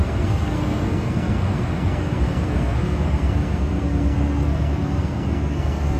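Steady low rumble of urban background noise, with a faint hum that comes and goes.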